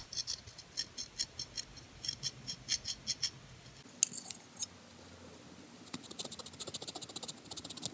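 Emery cloth rubbed in quick, short strokes against the edge of a sewing machine's metal needle plate, smoothing down small needle dings: a faint scratchy rasp in runs of strokes, broken about halfway by a pause and a couple of light clicks.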